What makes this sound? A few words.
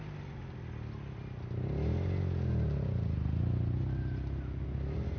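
car engine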